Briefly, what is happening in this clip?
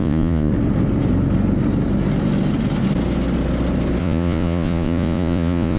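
Small gasoline engine running, heard in several clips cut together with abrupt changes in level.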